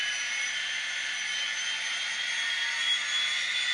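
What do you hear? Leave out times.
Recorded diesel engine sound from the sound decoder in an N scale EMD SD40-2 model locomotive, played through its tiny speaker. The engine and turbo whine rise in pitch as it notches up.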